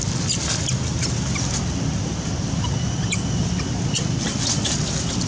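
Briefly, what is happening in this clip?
Outdoor ambience: a steady low rumble of wind on the microphone.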